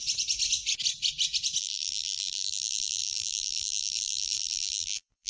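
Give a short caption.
Grey-cheeked bulbul (cucak jenggot) calling in long runs of very rapid, densely repeated high notes, broken by a few short pauses.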